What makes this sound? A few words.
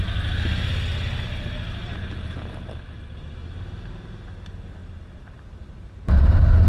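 UTV engine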